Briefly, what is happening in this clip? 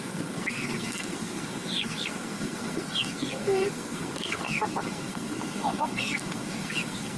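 Backyard chickens clucking and calling as they feed.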